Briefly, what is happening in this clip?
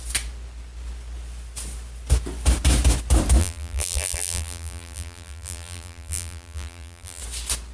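Finger-pump spray bottle of craft ink spritzed in quick runs of short hissing sprays, several sprays per run, with pauses between runs.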